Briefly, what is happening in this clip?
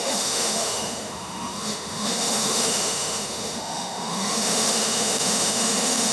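Motorcycle engine running under way, its pitch gliding up and down with throttle and dropping briefly several times, over a steady rush of wind noise on the camera's microphone.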